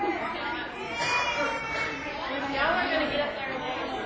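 Many voices chattering at once, overlapping talk with no single speaker standing out.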